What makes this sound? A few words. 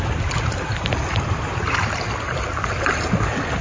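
river water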